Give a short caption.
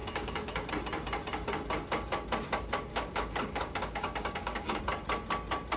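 Excavator-mounted hydraulic breaker hammering rock with rapid, evenly spaced blows, over the steady low rumble of the diesel engines.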